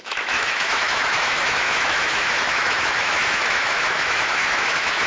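Audience applauding, starting a moment in and holding steady and loud.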